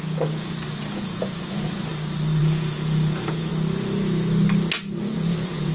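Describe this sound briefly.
Clear plastic trading-card sleeves and a binder being handled on a desk, a few soft clicks and rustles.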